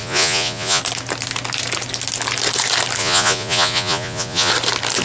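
Thin plastic pastry wrapper crinkling in the hands around a cream Danish as it is bitten and chewed: many quick, irregular crackles.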